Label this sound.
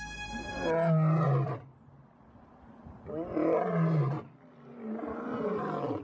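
roar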